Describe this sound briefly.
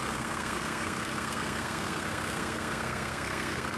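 A motor running steadily, an even hum with a constant pitch under a band of hiss.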